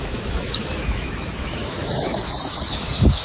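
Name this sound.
rain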